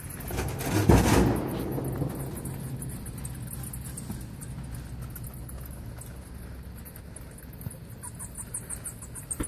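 Bats squeaking and chittering in rapid high-pitched ticks that grow busier near the end, over a low steady hum; a loud noisy burst comes about a second in.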